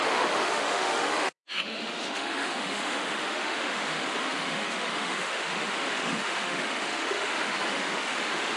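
Mountain stream rushing over stones, a steady noisy wash of water. It drops out for an instant about one and a half seconds in, then carries on a little quieter.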